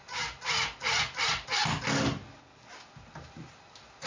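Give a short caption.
Cordless impact driver driving a screw into wood to fix a cable clip: a brief steady motor whine.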